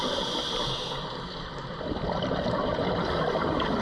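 Scuba regulator breathing heard underwater: a hiss of inhaled air through the regulator in the first second, then a low, gurgling rush of exhaled bubbles from about two seconds in.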